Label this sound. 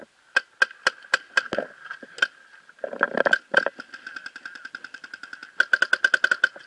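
paintball marker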